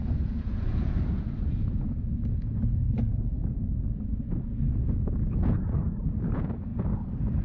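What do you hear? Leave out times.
Wind buffeting the microphone of a handlebar-mounted camera on a moving bicycle, with a low rumble of tyres on paving and asphalt that grows louder as the bike picks up speed. Frequent short knocks and rattles from bumps in the surface run through it.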